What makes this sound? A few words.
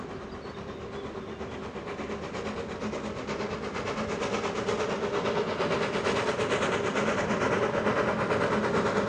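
steam train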